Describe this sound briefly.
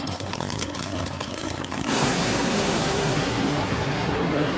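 Two supercharged nitro Funny Car engines at the starting line, running with a rapid crackle.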